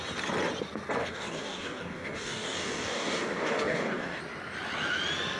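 Electric RC monster trucks of the retro Clod Buster class running on a dirt track: a steady motor and gear whine with tyre noise. A few sharp knocks come in the first second or so as a truck goes over a jump, and the whine rises and falls near the end.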